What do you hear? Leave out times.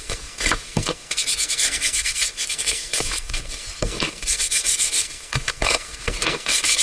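Foam ink blending tool scrubbed over the edges of paper cards to ink and age them: a scratchy rubbing in repeated strokes, with several sharp knocks along the way.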